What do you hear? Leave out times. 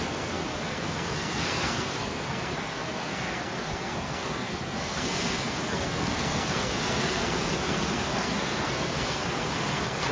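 Steady rush of open sea water and wind.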